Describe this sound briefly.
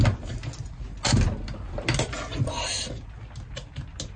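Lock pick and tension wrench working in a solid-brass Master Lock 607 padlock held in a vise: scattered small metallic clicks and taps.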